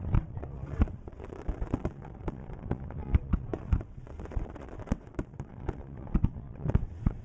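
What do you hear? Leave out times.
Aerial fireworks shells bursting in rapid, irregular succession, a dense string of booms.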